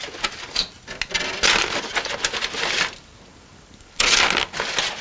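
Aluminium foil and a brown paper bag crinkling and rustling in short bursts as roasted chestnuts are picked out of the foil and dropped into the bag. The loudest rustle comes about two seconds in, and there is a brief lull shortly before the last burst.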